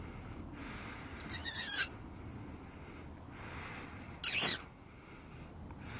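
Two short, loud yelps about three seconds apart, the second falling steeply in pitch: a puppy yapping.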